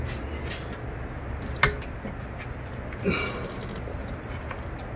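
Parts being handled while a cylinder head is lowered onto a V6 engine block: one sharp click about two seconds in, then a short sound falling in pitch about a second later, over a low steady hum.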